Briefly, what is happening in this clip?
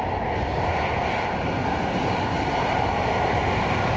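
Jet engines of an Airbus A330-300 running at high power as the airliner rolls fast along a wet runway: a steady, loud rushing noise that starts abruptly a moment in.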